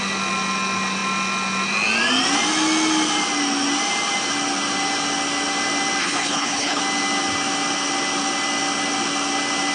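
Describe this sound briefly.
Stand mixer beating cake batter: a few knocks of bowl and utensils.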